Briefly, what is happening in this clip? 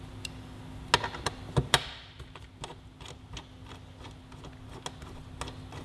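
A 5 mm T-handle hex wrench backing out the fasteners in a motorcycle's plastic tail section: scattered small metallic clicks and taps.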